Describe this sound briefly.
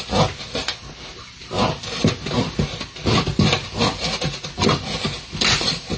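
Pampered Chef can opener being turned around a can's lid: a run of irregular clicks and ticks.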